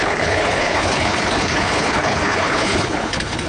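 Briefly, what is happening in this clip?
Computer-controlled pattern sewing machine stitching a decorative ring on denim, over steady garment-factory machine noise.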